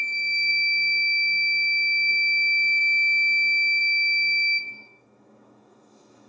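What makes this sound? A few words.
buzzer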